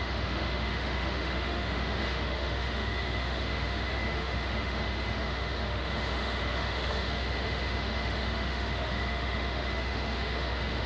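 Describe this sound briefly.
Fire engine running steadily while it pumps water to a hose: a constant deep hum with a steady high whine over it.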